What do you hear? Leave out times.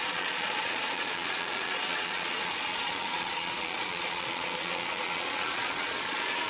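Sawmill blade cutting steadily through a large log with the machine running under it, an even, continuous rasping noise that does not let up.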